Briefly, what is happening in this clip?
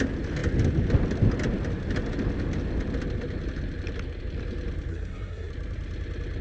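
Honda NC750X motorcycle's parallel-twin engine running while riding over rough dirt track, with scattered clicks and knocks from the ground.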